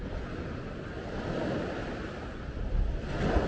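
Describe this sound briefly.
Ocean surf breaking on a beach, the wash swelling in several surges.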